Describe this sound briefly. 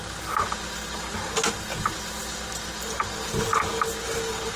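Sewer inspection camera's push cable being pulled back by hand: irregular light clicks and ticks over a steady low hum.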